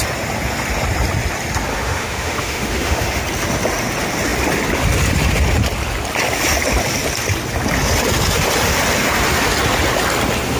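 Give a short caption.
Small sea waves washing in shallow water, with wind buffeting the microphone.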